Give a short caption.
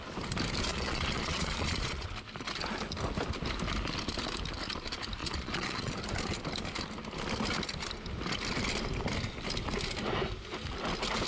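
Mountain bike riding fast down a dirt and rock trail: tyres running over dirt and stones with many sharp knocks and rattles from the bike over bumps, and wind rushing on the bike-mounted microphone.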